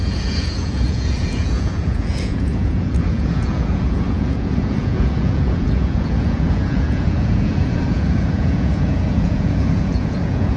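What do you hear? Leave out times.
Steady low rumbling background noise with no clear events.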